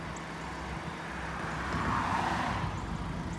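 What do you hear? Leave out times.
Diesel locomotives of an approaching freight train, an EMD SD70ACU leading two GE AC44C6Ms, running in the distance.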